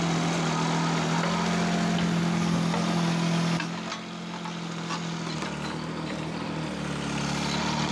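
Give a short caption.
Kubota U10 mini digger's small diesel engine running steadily as it digs out turf and soil.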